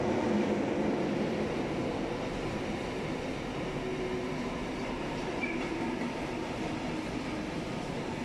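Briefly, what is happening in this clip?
Intermodal freight train hauled by an electric locomotive passing through the station at speed.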